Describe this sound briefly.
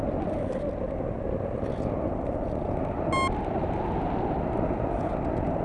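Wind buffeting and rushing over the microphone of a small camera riding on an RC plane in flight, mixed with the whir of its brushless electric motor and propeller.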